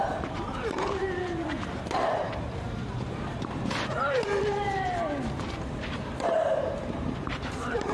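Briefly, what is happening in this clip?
A long tennis rally on clay.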